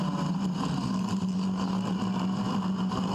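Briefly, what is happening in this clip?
Polaris RZR 570 side-by-side's single-cylinder engine running while driving, its pitch rising and falling over and over as the throttle is worked.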